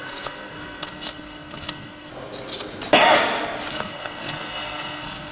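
A hoof knife scraping and clicking faintly against hoof horn as the hoof is trimmed, with one loud, sharp scrape or clatter about two and a half seconds in.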